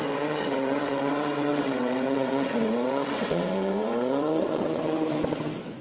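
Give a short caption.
Turbocharged BMW M50B28 inline-six in an E34 528 running at high revs during a long burnout, tyres spinning and squealing, with the engine pitch wavering up and down.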